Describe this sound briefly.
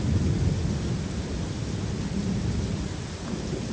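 Heavy rain falling steadily.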